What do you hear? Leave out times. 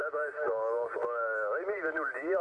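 A station's voice received on a Yaesu FT-450 transceiver in lower sideband on CB channel 27, talking without pause through the radio's speaker with a narrow, band-limited sound.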